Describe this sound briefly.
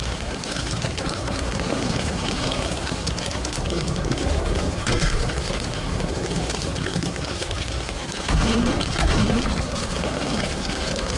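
Loud blasts go off over a steady hiss and crackle of burning flames.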